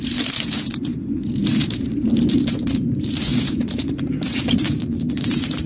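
Spent brass pistol casings clinking and jingling together in many quick, irregular metallic clicks, over a low steady rumble.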